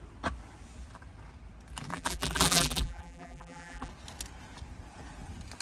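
Self-adhesive Velcro discs being handled on a hard plastic cargo liner, their backing covers peeled off: scattered light clicks and crackles, with a brief louder burst of crackling about two and a half seconds in.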